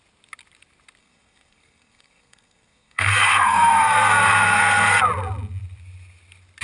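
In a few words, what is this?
drone motors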